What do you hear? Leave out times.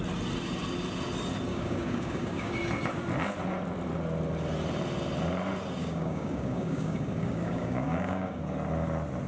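Ferrari 250 GT SWB 'Breadvan''s V12 running at idle, with repeated blips of the throttle making the revs rise and fall several times as the car pulls slowly away.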